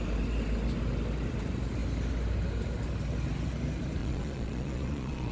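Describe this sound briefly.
Motorcycles and scooters passing on a city street.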